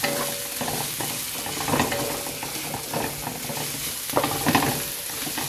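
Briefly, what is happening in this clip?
Diced red onion, garlic and ginger sizzling in hot oil in a metal frying pan, stirred with a spatula that scrapes and taps against the pan again and again.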